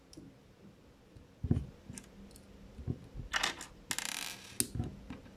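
Small plastic Lego pieces being handled and pressed together on a tabletop: a knock about one and a half seconds in, a stretch of rustling plastic pieces in the middle, and a few sharp clicks, the sharpest near the end.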